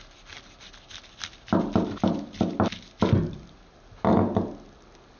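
Kitchen knife slicing through a roe-coated sushi roll on a plastic cutting board: a faint crunchy sawing, then a quick run of about six knocks as the blade meets the board, and one more a second later.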